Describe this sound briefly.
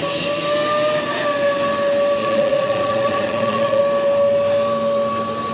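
Heavy cargo truck passing close.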